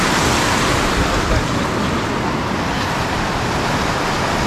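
Sea surf washing against the breakwater rocks, a steady rush of water, with wind gusting on the microphone.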